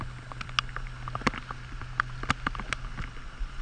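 A hooked bass thrashing and splashing at the water's surface as it is reeled in to the bank, in irregular sharp splashes.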